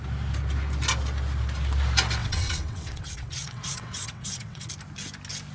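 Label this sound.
ratchet wrench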